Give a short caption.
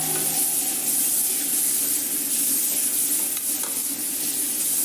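Chopped greens sizzling as they fry in a stainless steel pan, stirred with a wooden spatula.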